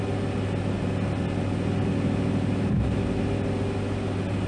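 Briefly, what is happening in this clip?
Steady low hum made of several pitched lines.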